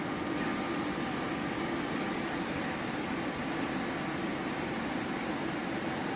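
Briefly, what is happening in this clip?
Steady cabin noise inside a Boeing 767-300ER climbing out: jet engines and airflow as a constant rushing hum with a faint whine above it.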